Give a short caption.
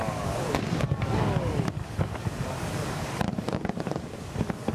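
Fireworks display: aerial shells bursting in a quick run of bangs.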